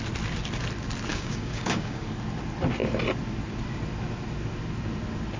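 Steady low rumble of outdoor background noise, with a sharp click about one and a half seconds in and another short sound a second later.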